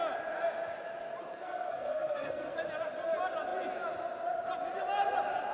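Indistinct voices echoing in a large sports hall over a steady hum, with a public-address announcer starting to speak right at the end.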